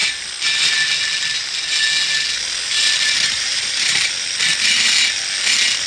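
Flexible-shaft rotary tool spinning a small burr against the port edges of a two-stroke cylinder bore, a high grinding buzz that comes and goes in short passes. The port edges are being lightly rolled, chamfered so the piston rings won't catch on them.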